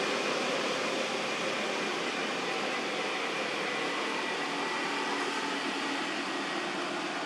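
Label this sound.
ambient noise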